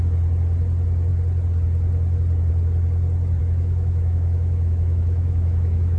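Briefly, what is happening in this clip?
Steady low mechanical hum that holds one pitch and level throughout.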